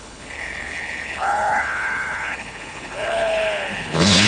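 Sheep bleating, several separate calls. About four seconds in, a loud motorcycle engine cuts in over them.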